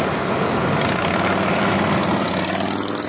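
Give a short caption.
A stream of large touring motorcycles, mostly Harley-Davidson V-twins, pulling out and riding past one after another.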